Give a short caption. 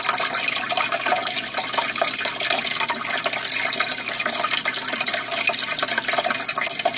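Steady aquarium bubbling and splashing: a stream of air bubbles from an air stone rising and breaking at the water surface, a dense run of tiny irregular pops over running water.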